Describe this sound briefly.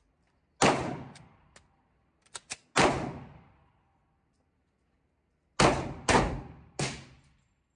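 Glock 21 Gen 5 pistol in .45 ACP fired shot after shot, about two dozen single shots at an uneven pace, some in quick pairs and runs with short pauses between.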